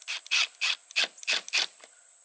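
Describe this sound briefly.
Milwaukee M18 Fuel cordless driver run in short bursts to drive a screw into a slide-topper bracket.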